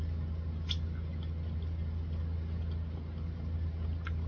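Steady low hum, with two short sharp clicks, one about a second in and one near the end.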